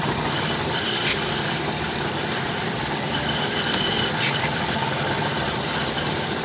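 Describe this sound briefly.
Homemade heavy-duty scroll saw running steadily, its belt-driven motor humming while the reciprocating blade saws through plywood.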